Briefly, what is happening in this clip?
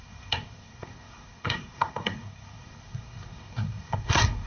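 Wooden holster-stock of a C96 Mauser pistol being slid onto the grip and locked in place: several small clicks and knocks of wood and metal.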